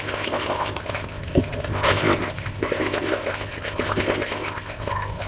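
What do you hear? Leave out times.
A sponge from the fish tank being washed by hand in a plastic basin of water: it is swished, rubbed and squeezed, with irregular sloshing and trickling as the water is wrung out.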